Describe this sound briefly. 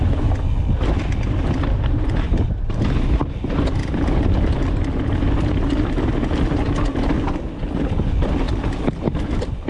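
Specialized Stumpjumper full-suspension mountain bike running fast down a dirt trail: a steady rush of wind on the microphone and tyres on the ground, with frequent sharp knocks and rattles as the bike hits bumps and roots.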